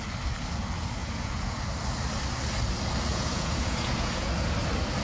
Soundscapes > Urban
A bus passing the recorder in a roundabout. The sound of the bus engine and tires can be heard with sound of rain. Recorded on a Samsung Galaxy A54 5G. The recording was made during a windy and rainy afternoon in Tampere.